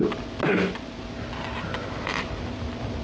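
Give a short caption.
A toy being dangled and swatted at by a cat's paw from inside a jacket sleeve: scattered clicks, scrapes and fabric rustles.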